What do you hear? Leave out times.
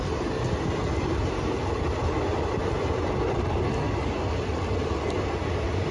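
Passenger train coaches rolling slowly past on the adjacent track.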